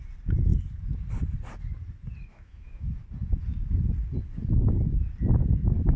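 Rustling and low thuds close to the microphone as a sheep rubs its woolly head against a person's leg, in uneven bursts with short lulls about half a second in and halfway through.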